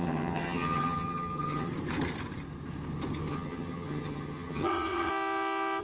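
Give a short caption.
Diesel engine of an automated side-loader garbage truck running.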